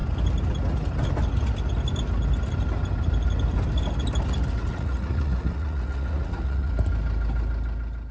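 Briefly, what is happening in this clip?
Cab noise inside an old ex-military FFR Land Rover driving on a dirt track.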